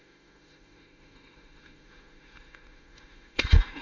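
Shotgun fired from a kayak: several loud blasts in quick succession, starting a little under three and a half seconds in, over faint water and wind noise.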